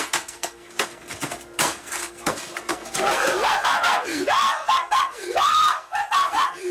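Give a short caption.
A computer keyboard being pounded hard with the hands: a quick clattering run of key strikes.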